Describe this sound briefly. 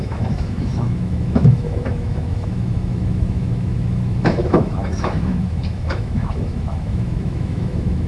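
Steady low hum of room tone, broken by short clusters of knocks, clicks and rustles.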